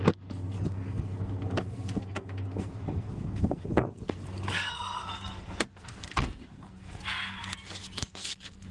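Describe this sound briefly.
A car engine idling steadily.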